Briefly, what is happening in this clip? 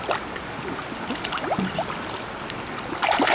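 Water splashing in three loud bursts as a hooked carp thrashes at the surface beside a landing net being dipped into a pond.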